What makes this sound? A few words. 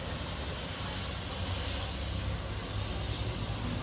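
jet ski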